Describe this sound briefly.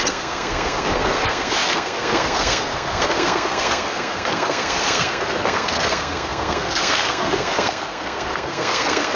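A small boat's engine running at low speed.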